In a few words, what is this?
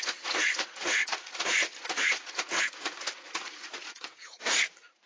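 bag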